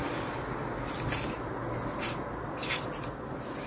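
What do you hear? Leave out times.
A small steel trowel scraping lime mortar off a board and pressing it into the joints between cobbles.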